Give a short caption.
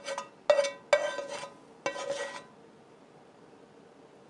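Spoon scraping and knocking against a nonstick frying pan and a ceramic plate as grated, sautéed zucchini is scraped out of the pan: a run of sharp knocks and scrapes, several with a brief ringing tone.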